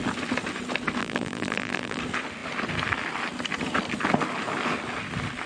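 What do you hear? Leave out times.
Mountain bike rolling over rocky, gravelly dirt singletrack: knobby tyres crunching on loose stones and the bike rattling, with a constant patter of small clicks and knocks. A faint steady hum runs underneath.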